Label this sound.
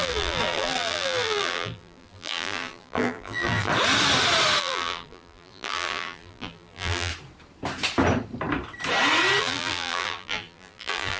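cordless drill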